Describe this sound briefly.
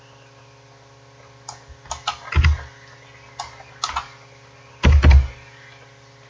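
Computer keyboard keystrokes and mouse clicks, a few scattered taps with pauses between them, two of them heavier, over a faint steady electrical hum.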